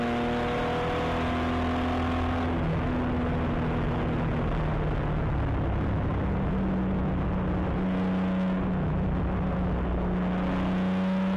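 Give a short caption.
Classic racing car's engine heard from onboard, loud throughout, accelerating hard with the revs climbing and dropping at each of several upshifts.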